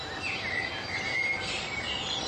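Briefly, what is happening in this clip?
Several birds chirping and calling, short quick calls and sweeps, over a steady outdoor background hiss.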